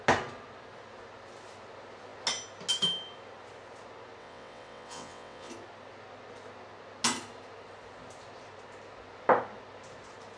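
Kitchen utensils being cleared off a wooden counter and set down: a bread knife and fork clinking onto a stainless steel steamer basket. About six separate knocks and clinks spaced a few seconds apart, the cluster about two seconds in ringing briefly.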